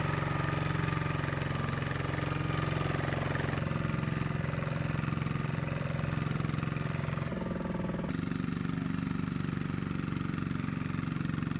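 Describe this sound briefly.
Single-cylinder diesel engine of a two-wheel walking tractor running steadily under load, hauling a trailer of rice sacks through mud.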